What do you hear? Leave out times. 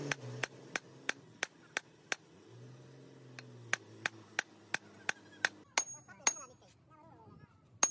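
Hammer blows on the steel output flange of a truck gearbox.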